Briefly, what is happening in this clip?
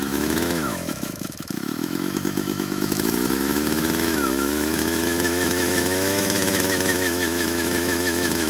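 Small two-stroke engine on a motorized bicycle, running hard and revving.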